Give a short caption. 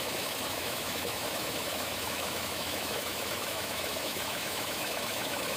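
Small shallow stream running steadily, water trickling over rocks into a pool.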